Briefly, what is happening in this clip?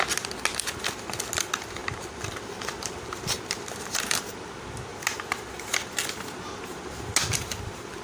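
Clear plastic blister packaging and its printed card backing being pulled apart by hand, crackling and clicking in irregular sharp bursts throughout.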